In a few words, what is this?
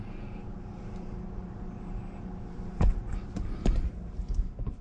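power drill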